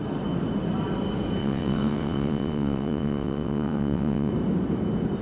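Electric tram running past on street track: a steady rolling rumble with a thin, steady high whine over it, fading in at the start.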